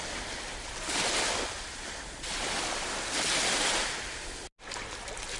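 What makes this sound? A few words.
ocean waves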